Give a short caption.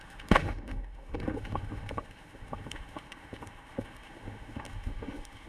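Underwater sound through a camera housing on a speargun.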